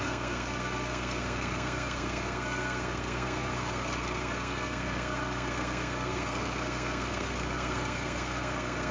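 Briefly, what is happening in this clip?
Italegna IGC70 wood chipper's 7 hp petrol engine running steadily at constant speed.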